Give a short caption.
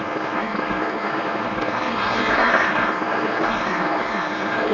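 Busy street traffic: engines and tyres running, with car and motorbike horns honking several times.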